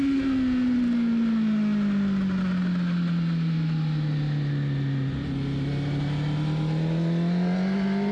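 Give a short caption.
Honda CBR1000 inline-four engine running under way.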